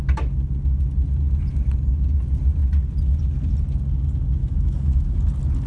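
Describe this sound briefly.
Steady low rumble of a bus driving, heard from inside the cabin.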